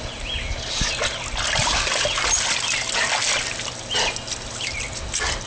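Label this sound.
water splashing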